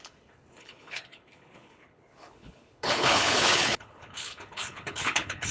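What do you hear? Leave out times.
Ratchet wrench clicking as it tightens the bolt that clamps a solar panel's aluminium frame to a ground-mount post.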